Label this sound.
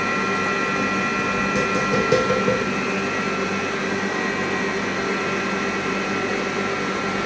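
stand mixer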